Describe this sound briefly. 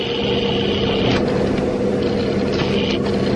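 An SUV's engine running at idle: a steady, even hum.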